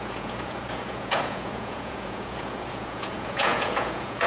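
A few sharp metal clicks and taps as a screwdriver turns the handle screw against the sheet-metal door of a Masterbuilt propane smoker: one about a second in, a quick cluster past three and a half seconds, and one more near the end.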